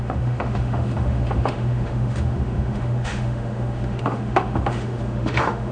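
Irregular light clicks, taps and short scrapes of a small screwdriver and fingers working on the plastic camera gimbal of a DJI Phantom 4, over a steady low hum.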